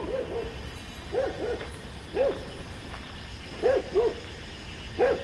桃米溪, 桃米里 Puli Township - Walking along beside the stream
Walking along beside the stream, Cicadas sound, Dogs barking, Brook
Zoom H2n MS+XY